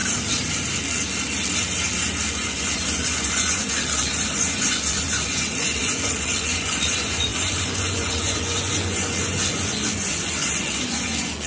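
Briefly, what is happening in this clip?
Electric arc welding on a broken splined truck driveshaft.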